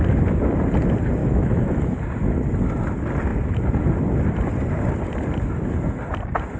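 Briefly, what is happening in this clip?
Wind buffeting the camera microphone over the rumble of a Trek Top Fuel 8 mountain bike's tyres on a dirt forest trail, with a few sharp clicks from the bike.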